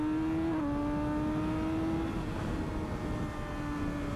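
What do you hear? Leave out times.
Yamaha YZF-R6 inline-four sportbike engine pulling hard as the bike accelerates up to highway speed, its pitch rising smoothly.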